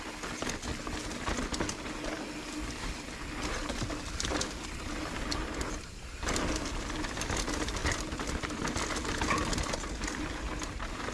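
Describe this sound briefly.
Transition mountain bike descending a dirt singletrack: tyres rolling over dirt, roots and leaves, with the frame and parts rattling and knocking over bumps and wind buffeting the handlebar-mounted GoPro microphone.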